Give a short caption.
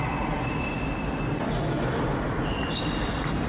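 Table tennis rally: a celluloid ball clicking sharply off the bats and table a few times, over the clatter of other tables' rallies in a large, echoing sports hall.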